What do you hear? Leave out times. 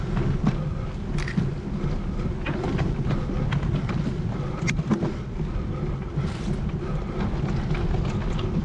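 Mountain bike ridden along a dirt forest trail: a steady rumble of tyres on the ground, with scattered clicks, knocks and rattles as the bike goes over bumps.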